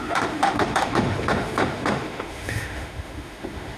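A quick, irregular series of sharp taps, about ten in the first two seconds, then quieter background.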